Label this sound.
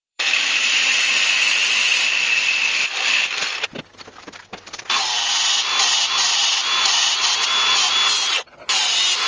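angle grinder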